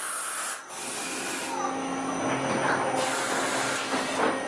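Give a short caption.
Machine-shop background noise.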